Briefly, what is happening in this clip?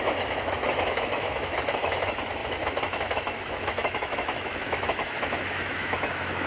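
Diesel train passing, its wheels clicking rapidly over the rail joints.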